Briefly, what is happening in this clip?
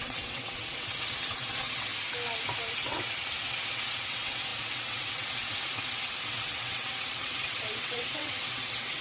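Pieces of pre-cooked wagyu oxtail sizzling in hot oil in a wok: a loud, steady frying hiss.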